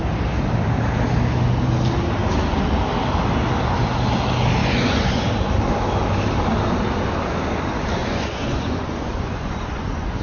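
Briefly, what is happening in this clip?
City road traffic.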